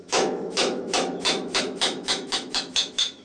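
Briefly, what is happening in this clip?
C41 pneumatic forging hammer striking the work: a single blow.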